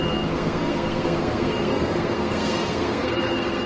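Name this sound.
shipyard machinery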